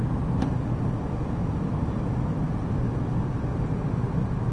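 Airliner cabin noise in cruise: a steady, low drone of engines and airflow.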